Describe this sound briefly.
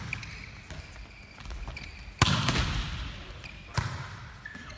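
Volleyball impacts echoing in a sports hall.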